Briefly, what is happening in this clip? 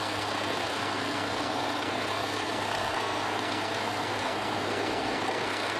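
Northrop Grumman MQ-8B Fire Scout unmanned helicopter hovering, its turboshaft engine and rotor running steadily as a loud, even noise over a low hum.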